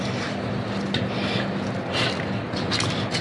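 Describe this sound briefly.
Hands kneading oiled semolina dough in a steel bowl: faint squishing and light scraping.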